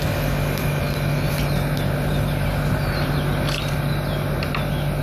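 Steady low background hum, with a few isolated faint taps and some faint short high chirps between about three and four and a half seconds in.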